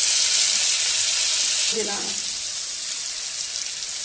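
Chopped onions and chilli powder frying in groundnut oil in an aluminium pot, a steady sizzle as fresh mint leaves are dropped in. The sizzle eases slightly about halfway through.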